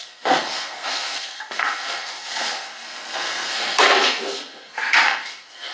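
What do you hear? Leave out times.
Hand sanding of a primer guide-coated composite model-jet wing: irregular rasping sanding strokes, with a few sharp knocks.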